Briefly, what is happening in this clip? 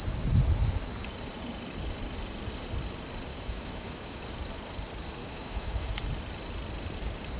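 Crickets singing in a steady, high-pitched chorus, with a few low rumbles underneath.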